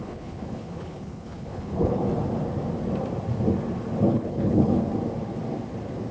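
Thunder from a supercell thunderstorm rumbling, swelling about one and a half seconds in and rolling on for several seconds, over steady heavy rain.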